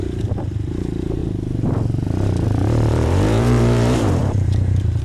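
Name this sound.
ATV engine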